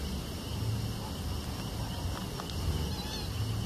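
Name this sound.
animal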